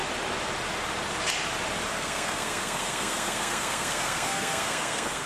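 Steady traffic noise of cars driving past on a wet road, an even rushing hiss of tyres on wet pavement.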